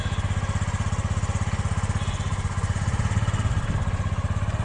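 Motor scooter's small engine running steadily under the rider, with a fast, even low pulsing.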